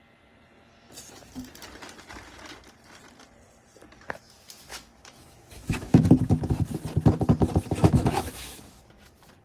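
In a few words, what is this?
cardboard scratching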